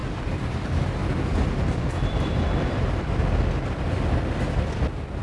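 Steady background noise, a low rumble with an even hiss over it, with a few faint clicks.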